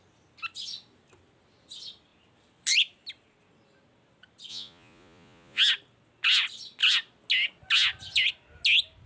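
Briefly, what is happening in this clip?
Caged long-tailed shrike singing.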